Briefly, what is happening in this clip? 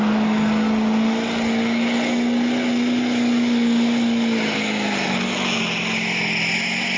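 Diesel pickup truck engine, a GMC Sierra HD's Duramax turbodiesel V8, held at high revs under heavy load while dragging a weight-transfer pulling sled.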